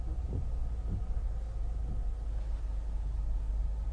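Steady low rumble of a car's engine and tyres heard from inside the cabin as it creeps along a snow-covered road, with a few faint soft knocks.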